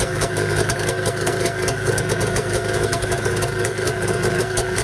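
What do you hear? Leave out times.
Arctic Cat snowmobile's two-stroke engine idling steadily.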